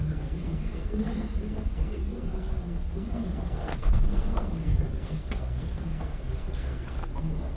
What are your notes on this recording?
publikum vor film vorführung im rahmen der emaf 2008, project: social ambiences/ listen to the people - in & outdoor nearfield recordings